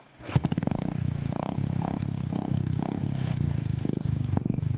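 Motorcycle engine running with a rapid, even low pulsing. It cuts in suddenly about half a second in.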